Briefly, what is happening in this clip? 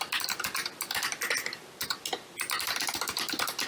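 Typing on a computer keyboard.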